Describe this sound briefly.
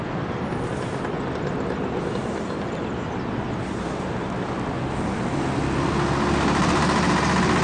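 Steady hum of distant road traffic.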